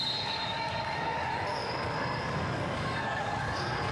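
Loud, steady din of a gym during a basketball game, with a short, high, steady tone right at the start.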